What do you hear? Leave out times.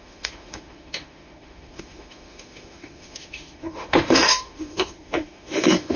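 Small metal tools and parts clinking and clattering on a workbench.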